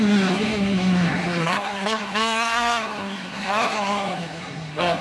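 Rally car engine at high revs. Its pitch falls as the car brakes and slows for a corner, there are a few sharp pops around two seconds in, then it climbs again under acceleration, with a drop at a gear change near five seconds.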